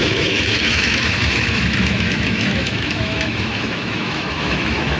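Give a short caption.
Model railway locomotives running on the track.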